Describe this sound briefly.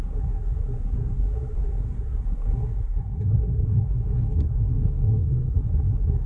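Steady low road and engine rumble inside the cabin of a car driving along.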